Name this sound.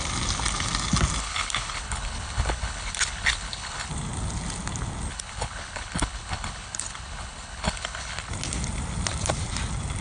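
cutlery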